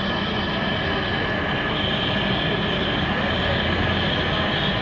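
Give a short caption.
Steady roar of a gas burner under pots of boiling milk tea, while a ladle scoops the tea and pours it back into the pot from a height.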